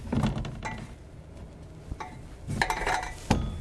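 Metal clinks and knocks as a rear drive shaft is pulled and worked by hand to slide it out of the car, with the sharpest knock near the end.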